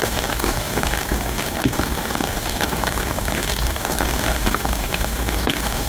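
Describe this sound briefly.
Rain pattering steadily on an umbrella overhead.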